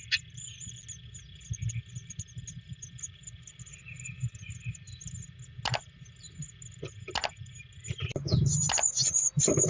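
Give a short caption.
Great tit nestlings begging in the nest box: a steady stream of rapid, very high chirping notes while the parents feed them. Several sharp knocks are heard.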